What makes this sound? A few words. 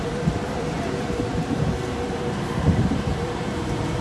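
metro train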